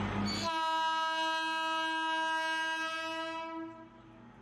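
WAG-12B electric freight locomotive sounding its horn: one long, steady blast of about three seconds, starting just under a second in, over the running noise of the approaching freight train.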